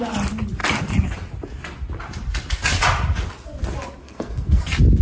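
Hurried footsteps scuffing and crunching over a floor strewn with paper and plaster debris, with a heavy low thump about four and a half seconds in.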